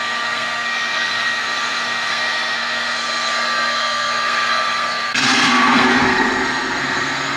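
Electric paint-stripper heat gun blowing steadily, an even hiss of air with a faint steady whine, while it melts the solder on a laptop circuit board to free the components. About five seconds in comes a sudden loud knock that fades over about a second.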